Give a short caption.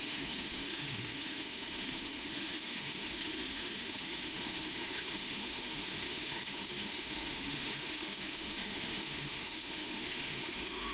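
Star roller drum turning with coated rice puffs tumbling inside: a steady, dense rattle of many small light grains sliding and dropping against the drum wall as they pick up black powder coating.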